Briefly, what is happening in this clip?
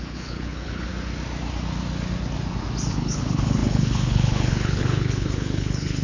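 Outdoor forest ambience: a steady thin high insect-like tone.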